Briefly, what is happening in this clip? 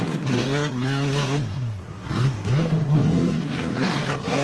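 Rock bouncer buggy's engine revving hard in repeated bursts of throttle, the pitch climbing and dropping again and again.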